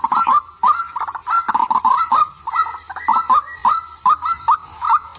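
White-breasted waterhen calling: a rapid, continuous run of short, hooked notes, several a second, one overlapping the next.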